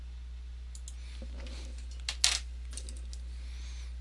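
A few faint clicks over a steady low hum, the sharpest a quick double click about two and a half seconds in: a pointer device clicking to pick a pen colour on screen.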